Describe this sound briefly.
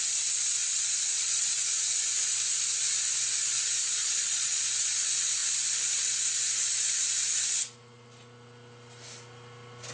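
Compressed air blowing loose copper debris out of the slots of a starter-motor armature's commutator.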